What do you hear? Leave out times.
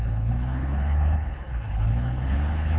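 Classic car engine pulling up a steep trial section under load.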